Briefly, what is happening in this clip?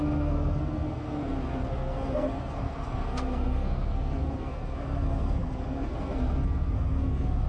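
Case tractor's diesel engine running under load, heard inside the cab while it pulls a seed drill across the field. The engine note wavers in pitch.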